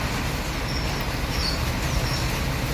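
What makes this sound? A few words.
bird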